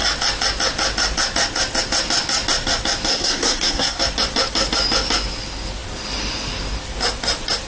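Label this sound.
pencil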